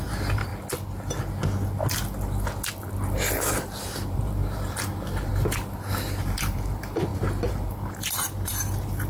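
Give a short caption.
Close-up eating sounds: chewing and mouth smacks on rice and pork hock, with scattered clicks of a metal spoon against a ceramic bowl and plate. A steady low hum runs underneath.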